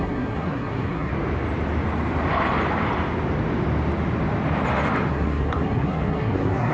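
Steady low outdoor rumble with three short, muffled mid-pitched noises about two seconds apart.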